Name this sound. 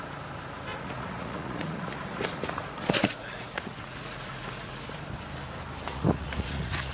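car engine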